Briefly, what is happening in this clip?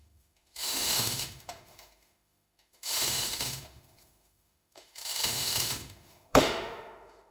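Two-ton chain fall being hand-pulled.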